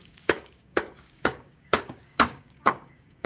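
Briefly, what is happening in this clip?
Hand tool chopping into the wood of a saddle tree as it is shaped.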